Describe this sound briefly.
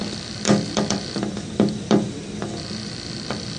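Long fingernails tapping on a window.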